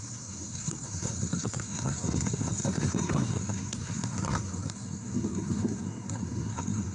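Trek X-Caliber mountain bike rolling over rough dirt single track, recorded from a handlebar-mounted phone: a low tyre rumble with frequent irregular clicks and knocks as the bike and mount jolt over bumps, the hardest about two and three seconds in. A steady high-pitched hiss sits over it.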